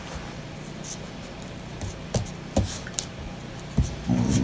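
Dogs play-fighting on a rug over a wooden floor: scattered soft scuffles, knocks and claw scratches from paws, with a brief low vocal sound near the end.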